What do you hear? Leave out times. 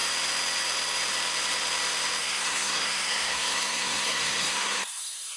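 Electric jigsaw cutting through a board, a loud steady buzz.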